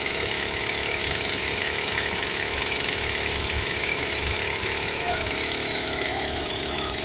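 Small two-stroke engine of a long-reach pole pruner running steadily under throttle, easing off a little near the end.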